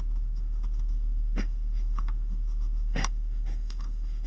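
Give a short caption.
Scattered small clicks and light scrapes of a metal sculpting tool and fingers working modelling clay on a slim rifle form, over a steady low electrical hum.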